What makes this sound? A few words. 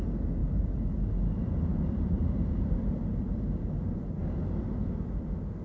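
ambient drone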